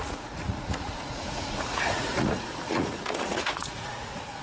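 Handling noise from a Bose sound dock being picked up and moved: rustling, with a few sharp knocks and scrapes clustered a couple of seconds in.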